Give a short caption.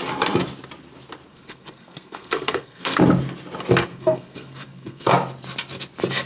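A paintbrush's bristles scrubbing caked dust off the motor base of an old electric juicer blender in quick, repeated strokes with a few short pauses. Before the scrubbing sets in, there are a few knocks and bumps as the base is handled on a wooden table.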